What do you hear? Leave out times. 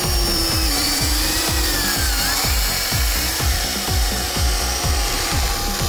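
Electric motors and gearboxes of a Huina remote-control toy excavator whining as its boom and bucket move, the pitch stepping up and down and cutting in and out with each movement.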